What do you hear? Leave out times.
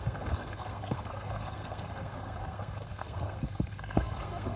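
A small waterfall pours steadily into a pond while a Syrian brown bear sits and moves in the water under the falling stream, with scattered sharp splashes and knocks.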